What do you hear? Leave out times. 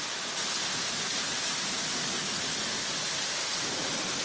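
Heavy rain pouring down in a loud, steady hiss.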